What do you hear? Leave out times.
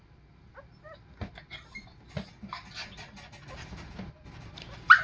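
Two-week-old puppies whimpering and squealing.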